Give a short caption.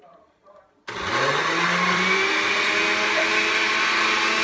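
Oster glass-jar countertop blender. After a few light clicks.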